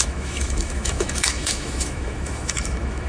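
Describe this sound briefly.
Stones clicking against each other as they are handled and thrown: a few sharp clicks.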